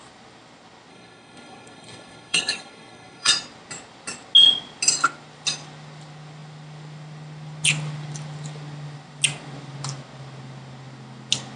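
A metal fork clinking and scraping on a metal tray while eating, about ten sharp clicks, the loudest about 4.4 s in with a short ring. A low steady hum comes in about 4.5 s in and runs on until near the end.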